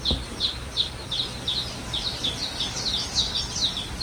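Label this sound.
chirping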